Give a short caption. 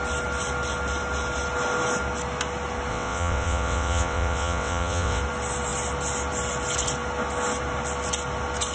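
Electric nail drill with a sanding bit filing down an artificial nail, a scratchy grinding over the steady hum of a nail dust collector's fan.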